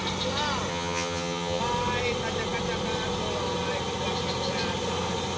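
Mitsubishi Fuso diesel truck engine running with a steady low drone.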